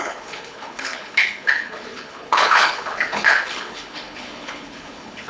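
Small plastic capsules clinking and knocking against a glass bowl as a hand rummages through them and picks one out. A scattered series of short clicks, with the loudest cluster about halfway through.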